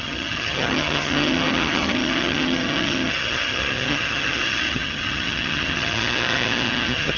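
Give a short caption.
Dirt bike engine ridden hard on a motocross track, its pitch rising and falling again and again as the rider opens and shuts the throttle through the gears, heard close from the rider's helmet.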